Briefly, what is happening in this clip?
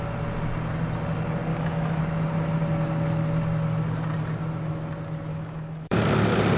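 Fordson Major tractor engine running steadily under load while it pulls a plough, a loud even sound with a constant low note.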